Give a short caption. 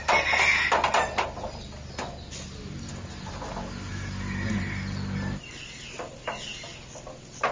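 Hair being scraped and rubbed off a scalded goat head by hand on a metal sheet: runs of short scraping strokes.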